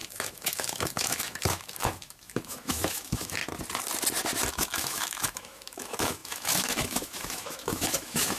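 A cardboard shipping carton being opened by hand: tape and packing material torn and crinkled, giving a busy run of sharp crackles and rustles.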